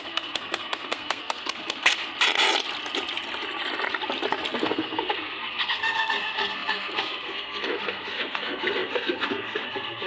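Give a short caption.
Water gushing from a donkey pump's delivery hose into a plastic tub, splashing over a hand held in the stream, with a few louder bursts of splashing. The strong flow shows the pump's raised pressure after its boki (piston cup) was replaced.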